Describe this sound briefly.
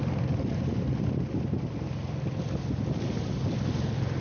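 Small river boat's outboard motor running steadily at cruising speed, a constant low drone, with water rushing past the hull and wind buffeting the microphone.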